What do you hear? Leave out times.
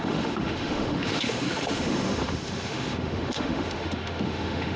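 Lake water lapping against a fishing kayak's hull.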